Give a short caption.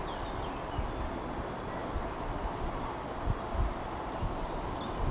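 Outdoor ambience: small birds chirping here and there over a steady background hiss and low rumble.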